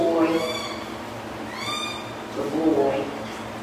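Bush dog making high-pitched squeaking whines. The clearest is a single call about halfway through that rises and then falls in pitch, with shorter, lower calls near the start and near the end.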